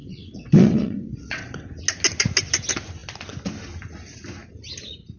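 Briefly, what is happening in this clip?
Small birds chirping in two quick runs of short sharp chirps.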